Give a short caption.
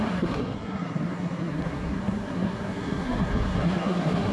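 Waterfall pouring over rock ledges: a steady, full rush of falling and splashing water.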